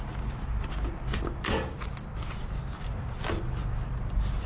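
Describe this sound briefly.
Sharp clicks and knocks of a motorcycle's plastic trim panel being worked loose and unclipped, about six in all.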